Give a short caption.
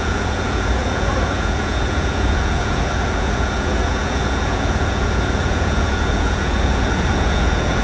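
Steady hum of powered machine-shop machinery.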